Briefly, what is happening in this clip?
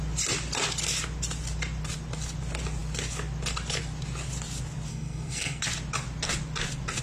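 Tarot cards being shuffled and handled by hand.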